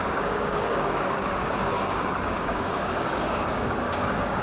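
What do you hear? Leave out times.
Steady road traffic noise, an even rushing sound of vehicles on the road.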